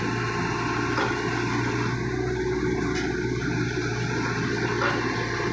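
Hitachi Zaxis 130 excavator's diesel engine running steadily under load, with a constant low hum, as the machine pushes on its boom and crawls its tracks up onto a low-bed trailer.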